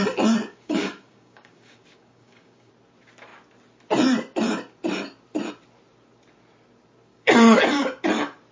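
A girl's loud barking cough in three fits: three coughs at the start, four more a few seconds later, then two last coughs near the end, the loudest of all.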